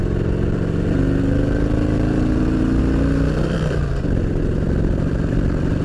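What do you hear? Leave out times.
A 1983 Harley-Davidson FLH80 Shovelhead's 80-cubic-inch V-twin running under way.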